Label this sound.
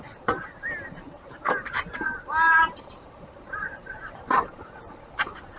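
tennis ball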